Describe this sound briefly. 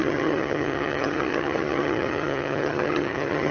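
Robot vacuum cleaner running with a steady hum from its motor and brushes.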